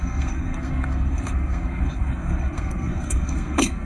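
Steady low outdoor rumble, like wind or distant traffic, with a single sharp click near the end.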